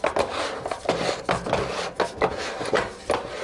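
Irregular small plastic clicks and rubbing, about three or four a second, from hands handling and adjusting an LED light's Fresnel adapter and barn doors.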